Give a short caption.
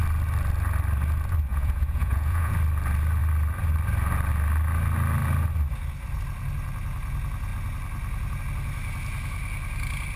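Polaris Ranger side-by-side's engine running as it drives a dirt trail, its pitch rising and falling with the throttle.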